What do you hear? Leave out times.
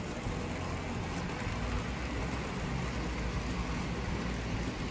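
Lionel 225E O gauge toy steam locomotive and its passenger cars running on three-rail tinplate track: a steady whir of the motor and wheels with a low hum underneath.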